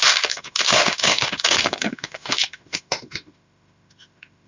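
Foil wrapper of a football trading-card pack being torn open and crinkled by hand: a dense run of crackling for about two seconds, thinning to a few scattered crinkles.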